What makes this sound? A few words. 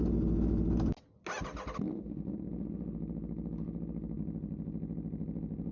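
motorcycle exhaust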